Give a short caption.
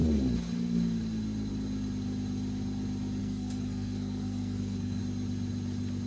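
Acura TL V6 through an EndLessRPM aftermarket catback exhaust with quad tips.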